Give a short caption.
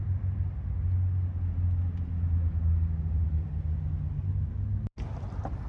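Idling heavy vehicle engines: a steady low rumble with some road-traffic noise.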